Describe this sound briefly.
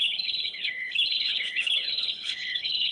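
Bird-lure recording of many small birds chirping busily ("suara burung ribut"), played from an MP3 player to draw birds to lime sticks.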